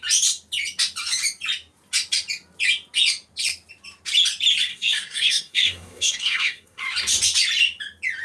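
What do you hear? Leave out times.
Small birds chirping and squawking in quick, busy bursts, high-pitched.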